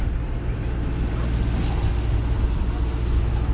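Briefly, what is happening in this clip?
Fishing boat's engine running steadily, a low drone, with wind buffeting the microphone.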